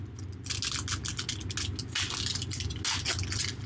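Foil wrapper of a Panini Contenders Draft Picks football card pack crinkling and tearing as it is ripped open by hand. It comes as a run of sharp crackles, loudest about two and three seconds in.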